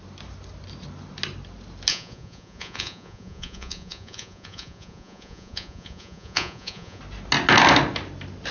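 Small metal clicks and taps as a flat cutting blade is worked onto the tip of a soldering iron, with a louder clatter near the end.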